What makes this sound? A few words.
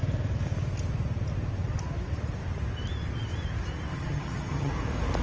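traffic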